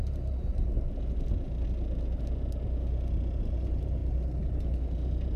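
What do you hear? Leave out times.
Fishing boat's engine running with a steady low rumble, mixed with wind buffeting the microphone.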